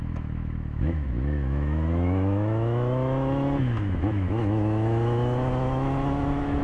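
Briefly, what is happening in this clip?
Motorcycle engine under way.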